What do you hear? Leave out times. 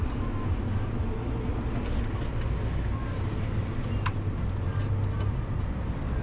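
John Deere 7250R tractor's six-cylinder diesel engine running steadily under load, heard as a deep, even drone inside the cab.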